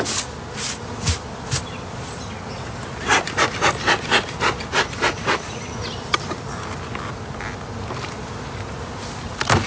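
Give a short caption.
Honey bees buzzing at an opened beehive, with the knocks and scrapes of the wooden hive parts being handled: a few knocks.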